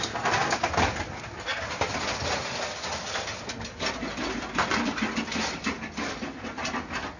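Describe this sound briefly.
Hydraulic excavator with a car-dismantling grab tearing and crushing a scrap car's body: irregular crunching, scraping and creaking of sheet metal, with loud swells and short lulls, over the excavator's running engine.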